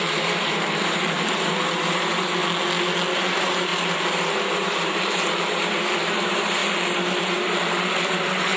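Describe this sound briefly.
A pack of pure stock race cars running laps together, their engines a loud, steady drone that wavers slightly in pitch as the cars work around the oval.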